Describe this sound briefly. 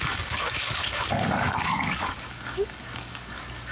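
Two dogs play-fighting, with bouts of growls and yelps mixed with rustling, coming in three spells.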